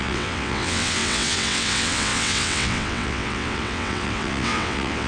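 Metalworking machine tool running with a steady low hum. About a second in, a loud hiss comes in and lasts about two seconds, and a brief second hiss comes near the end.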